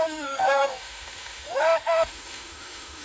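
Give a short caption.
A man's voice chanting Quran recitation in long, ornamented melismatic phrases, heard through the steady hiss and crackle of a very old recording.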